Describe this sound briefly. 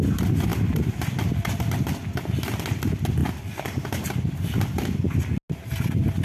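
Many light, irregular thuds of boxing gloves striking gloves and arms, mixed with shoes shuffling and stepping on paving stones, as pairs of boxers trade punches and counter-punches.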